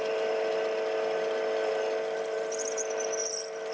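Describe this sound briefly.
TV16 lathe running with a twist drill boring into a spinning duralumin blank: a steady machine whine throughout.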